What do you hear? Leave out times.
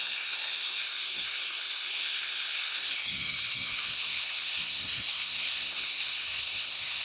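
Oxygen gas venting from the pipework of an oxygen storage tank: a loud, steady hiss as pressure is released after an oxygen leak. A faint wavering whistle rides on the hiss in the later part.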